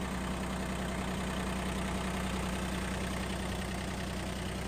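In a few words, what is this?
tractor engine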